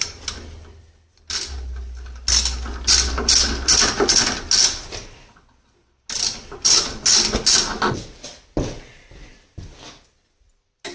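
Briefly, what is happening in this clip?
Hand ratchet wrench clicking in repeated strokes, fitting bolts on a VW Type 1 engine. The strokes come in bursts with pauses between them.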